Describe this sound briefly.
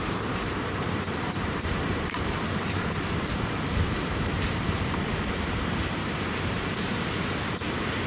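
Small woodland birds giving short, very high, thin call notes, scattered irregularly over a quiet steady hush.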